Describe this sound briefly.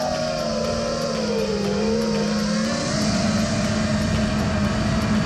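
Five-inch FPV quadcopter's brushless motors (Transtec 2207 1850KV) whining under throttle, with wind rush.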